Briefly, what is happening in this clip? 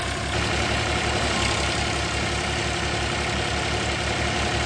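Massey Ferguson 5245 tractor's diesel engine running steadily under load as it drives a Dashmesh paddy thresher, with the thresher's drum giving a steady whine and the rush of paddy straw being fed in and threshed.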